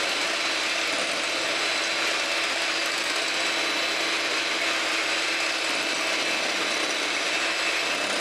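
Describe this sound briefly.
Electric hand mixer running steadily, its beaters whisking eggs in a glass bowl.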